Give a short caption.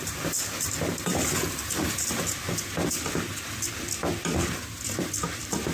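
A wooden spoon stirring rice and diced vegetables in a stainless steel pot, knocking and scraping irregularly against the pot's sides and bottom.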